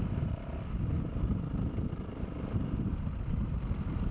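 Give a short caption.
Yamaha 250 dirt bike engine running as the bike is ridden, the revs rising and falling, with rumbling wind noise on the onboard microphone.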